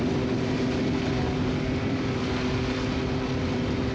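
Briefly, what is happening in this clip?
Ski-Doo snowmobile running at a steady cruising speed along a snow trail, its engine note drifting slightly in pitch.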